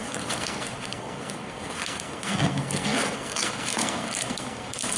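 Hands rummaging inside a coated-canvas travel bag: rustling and rubbing, with several short sharp scrapes and crinkles of the paper stuffing from about halfway through.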